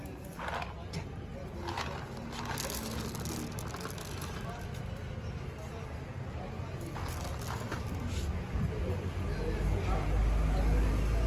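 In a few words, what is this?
cat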